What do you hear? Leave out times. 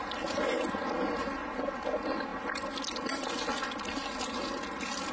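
Close-miked eating of braised pork belly and noodles: steady wet chewing and lip-smacking clicks.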